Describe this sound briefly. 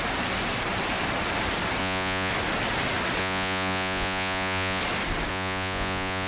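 Heavy rain falling, a steady dense hiss.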